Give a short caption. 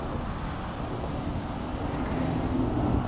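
A car driving along a motorway.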